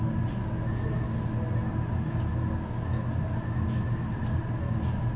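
A steady mechanical hum with a thin, steady whine over it, unbroken throughout, with a few faint light ticks.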